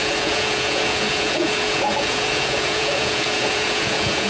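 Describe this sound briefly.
Anycubic Kobra Max 3D printer running a print: a steady whir of its cooling fans with a steady hum, broken by short irregular chirps from the stepper motors as the print head moves.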